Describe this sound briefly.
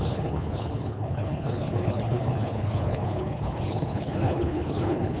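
Small birds chirping: many short, high, falling chirps in quick succession, over a low steady rumble.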